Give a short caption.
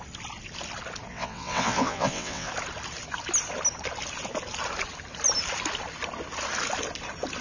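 Shallow water splashing and sloshing as a person wades knee-deep and grabs at a catch by hand.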